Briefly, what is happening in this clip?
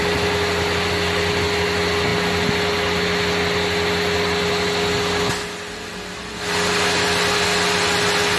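Table saw motor running at full speed, spinning a paper disc fitted in place of the blade, as a piece of pine is pushed into it: a steady whine over a rushing noise.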